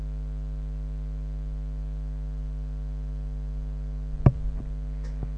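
Steady electrical mains hum, a low buzz picked up by the recording microphone. About three-quarters of the way through there is one sharp click, followed by a few fainter clicks.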